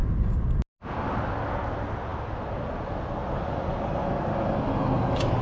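Car cabin road and engine noise for about a second, then, after a cut, a steady outdoor noise with one sharp click about five seconds in as a restaurant's glass door is pulled open.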